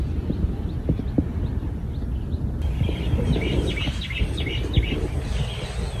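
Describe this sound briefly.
Outdoor beach ambience: a steady low rumble of wind on the microphone.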